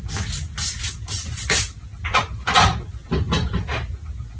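Irregular small clicks, knocks and rustles of a cologne bottle and other toiletries being handled as the bottle's cap is pulled off. The loudest knock comes a little past halfway.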